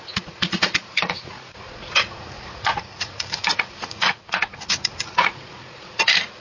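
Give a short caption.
Large kitchen knife chopping peeled root crops on a wooden chopping board: irregular sharp chops of the blade hitting the board, sometimes in quick runs of two or three, with short pauses between.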